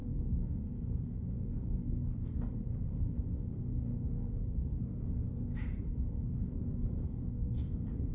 Household Ambience Laundry Room Mic Under Floor 02
Household Ambience Laundry Room Mic Under Floor
Ambience, Household, Laundry, Mic, Room, Under